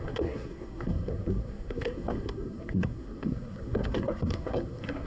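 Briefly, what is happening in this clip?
A plastic fishing kayak being moved and handled: irregular knocks, taps and clicks over a low rumble, with no single loud event.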